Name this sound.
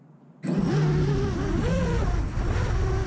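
quadcopter motors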